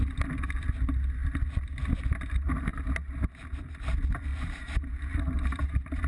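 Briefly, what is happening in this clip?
Wind buffeting the microphone of a Liteville 301 mountain bike as it rides fast down a rocky dirt singletrail, with a steady low rumble, tyre noise and constant small rattles and knocks from the bike over the stones.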